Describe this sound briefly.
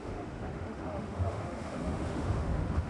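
Ocean surf breaking on a granite rock jetty, a steady rushing wash, with wind buffeting the microphone.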